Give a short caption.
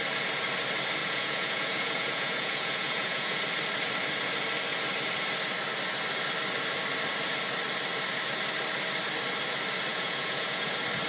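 A 2001 Dodge Intrepid's 2.7-litre V6 engine idling steadily, heard close up from the open engine bay.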